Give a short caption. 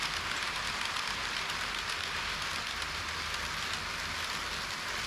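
Model trains running on a layout.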